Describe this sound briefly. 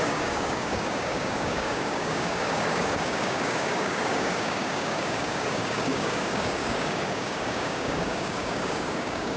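Steady loud rush of fast-flowing floodwater in a swollen, muddy river, an even roar of water with no pauses.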